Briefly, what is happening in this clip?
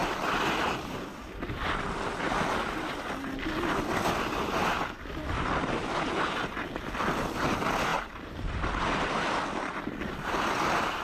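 Skis carving and scraping over hard-packed snow through a run of turns.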